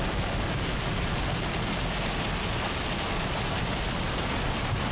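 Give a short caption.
Heavy rain falling on a car's roof and windshield, heard from inside the cabin, over the steady low rumble of the engine and tyres on a wet dirt road.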